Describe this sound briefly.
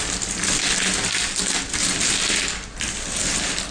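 Cardboard jigsaw puzzle pieces being broken apart and crumbled by hand on a wooden tabletop: a faint, dense crackle and clatter of many small pieces.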